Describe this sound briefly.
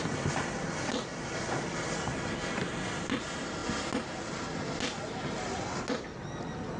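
A chain of matchsticks burning, with sharp irregular cracks as match heads flare one after another over a steady fizzing hiss.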